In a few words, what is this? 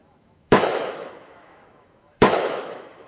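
rifle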